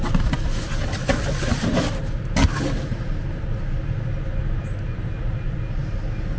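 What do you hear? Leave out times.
Cardboard box and pleated filter being handled: scattered knocks and rustles of cardboard.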